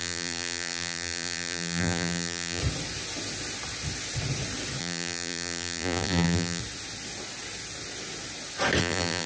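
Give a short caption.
Oil sizzling steadily as okoy, vegetable and dried-shrimp fritters, shallow-fry in a frying pan.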